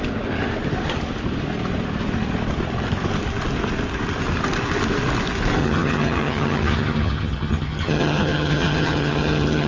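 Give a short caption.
Dirt bike engine running steadily, with a few sharp knocks along the way.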